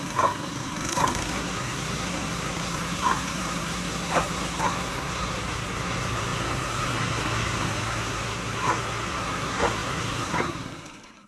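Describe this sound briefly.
Bolens petrol mulching lawn mower engine running steadily while mowing grass, with a dog barking about a dozen short barks over it; the barks are the loudest sounds.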